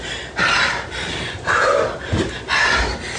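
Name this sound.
breathing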